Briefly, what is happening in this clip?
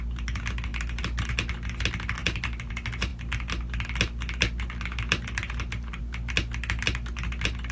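Continuous fast typing on a custom MW65/Cheap68 r2 65% mechanical keyboard with lubed, filmed Gateron Black Ink v2 linear switches, PBT Cherry-profile keycaps, plate foam and a tape mod.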